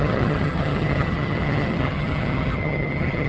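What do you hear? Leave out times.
Motorcycle engine running under way on a rough gravel road, with wind buffeting the microphone and a few knocks from bumps. The engine note holds steady.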